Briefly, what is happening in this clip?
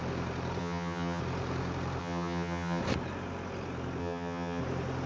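JCB 3DX backhoe loader's diesel engine running steadily as the backhoe arm works, with a few sharp knocks scattered through.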